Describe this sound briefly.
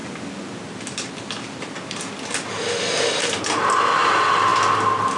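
Scattered small clicks and crinkles of a small packet being handled in the fingers.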